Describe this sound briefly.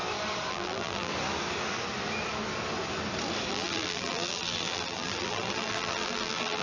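Gas chainsaw engines revving up and down over and over, several at once, with a crowd's voices underneath.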